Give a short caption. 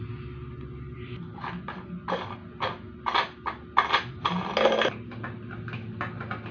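Electric stand fan parts being handled and fitted during assembly.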